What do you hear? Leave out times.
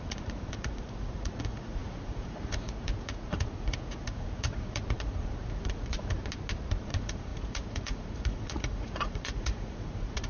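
Small wood fire in a stove crackling.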